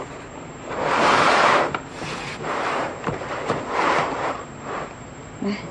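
Black impact-resistant hard-plastic tool case being handled and opened: three stretches of plastic rubbing and scraping as the lid is worked and swung open, the first about a second in the loudest.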